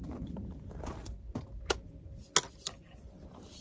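Rifle being lifted off its tripod clamp: soft handling and rustling with three sharp clicks near the middle, the loudest about two and a half seconds in.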